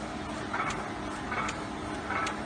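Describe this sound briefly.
QH 9905 box-forming machine running while it forms cardboard trays.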